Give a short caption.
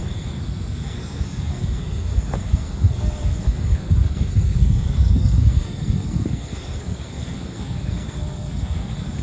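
Evening insect chorus, probably crickets, giving a steady high chirring.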